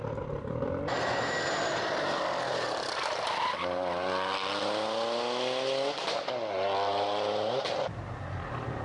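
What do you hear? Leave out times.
Toyota GR Yaris rally car's turbocharged three-cylinder engine revving hard under acceleration. It rises in pitch again and again with quick gear changes, in several separate runs.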